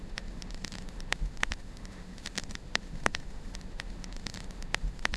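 Crackling static: irregular sharp clicks, about two or three a second, over a faint hiss and a steady low hum.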